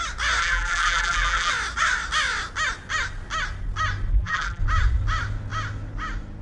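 Crows cawing: several birds calling over one another at first, then a run of single caws about two or three a second that grow fainter near the end, over a low rumble.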